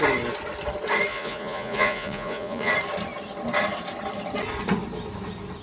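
Hand pump being worked to draw water, with a mechanical clank on each stroke of the handle, about once a second, stopping about four and a half seconds in.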